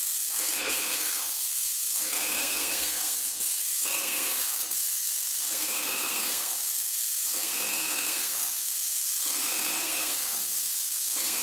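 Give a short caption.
Airless paint sprayer spraying primer.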